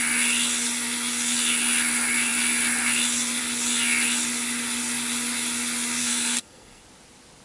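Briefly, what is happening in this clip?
Handheld Dremel rotary tool running at a steady high speed, its sanding band grinding down a small cotter pin: a constant motor whine with a hiss of abrasion.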